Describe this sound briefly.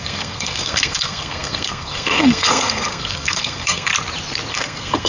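Eating sounds: scattered wet smacks and clicks of people chewing and biting into grilled chicken legs held in their hands.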